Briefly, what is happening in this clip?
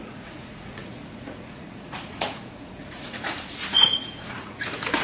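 Plastic cling wrap being pulled off its roll and handled: faint rustles and clicks.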